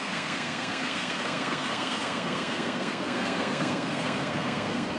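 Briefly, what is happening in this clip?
Long Florida East Coast Railway double-stack intermodal freight train rolling past, its well cars passing steadily and without a break.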